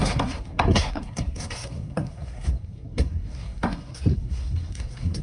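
A room door being pushed open: scattered short knocks and clicks over a low rumble of movement.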